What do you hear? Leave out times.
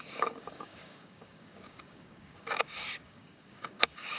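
A knife slicing a cucumber on a wooden chopping board: irregular sharp knocks of the blade hitting the board, mixed with short crunching cuts through the cucumber.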